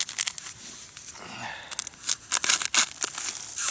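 Plastic groundbait packet being handled and torn open, with dense crinkling and tearing crackles.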